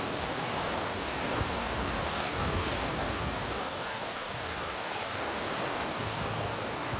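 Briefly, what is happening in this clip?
Steady rushing wash of surf breaking along the shore.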